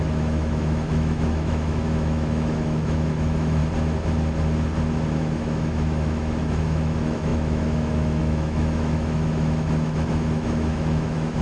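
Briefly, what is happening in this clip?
Single-engine light aircraft's piston engine and propeller heard from inside the cockpit in cruise: a steady, loud drone with constant tones that never change.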